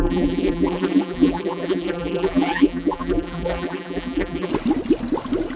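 Water bubbling and gurgling as air bubbles rise and pop at the surface: a quick patter of small pops, dense at first and thinning out toward the end.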